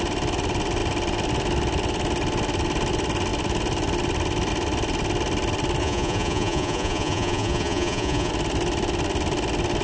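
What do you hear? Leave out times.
Steady mechanical hum with a low rumble and a few held tones, unchanging throughout.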